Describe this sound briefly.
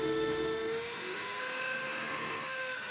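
Dremel rotary tool with a conical steel brush running at high speed with a steady whine.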